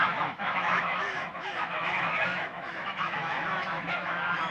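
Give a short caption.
A flock of Toulouse and white domestic geese honking and calling nonstop, many voices overlapping.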